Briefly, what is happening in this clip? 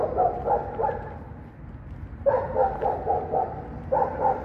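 A dog barking in quick runs of several barks each, six runs in close succession.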